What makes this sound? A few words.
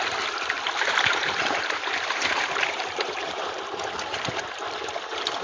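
water splashing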